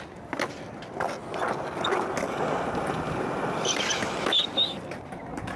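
Skateboard on concrete: sharp clacks of the board hitting the ground, the first just under half a second in and the loudest a little after halfway, with the wheels rolling steadily over the concrete in between.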